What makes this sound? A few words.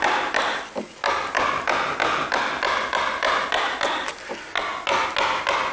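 carving gouge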